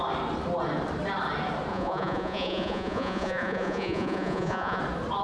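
People's voices talking in a busy airport terminal concourse, steady throughout.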